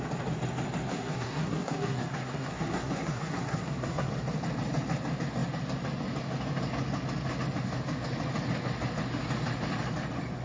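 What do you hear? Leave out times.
Rice combine harvester running as it cuts and threshes, its engine and threshing machinery making a steady, dense mechanical rattle.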